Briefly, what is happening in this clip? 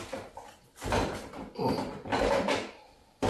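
Kitchen clatter of groceries being put away.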